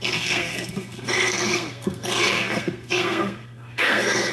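Small fluffy white puppy barking about four times, each bark a short, rough burst with pauses between.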